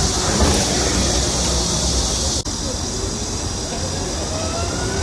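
DNA Motors eCiti electric scooter passing over a speed bump, its motor whine rising in pitch, with a couple of light knocks about half a second in as the newly replaced front shock absorber takes the bump. A sudden cut a little past halfway leads into a second pass with the whine rising again.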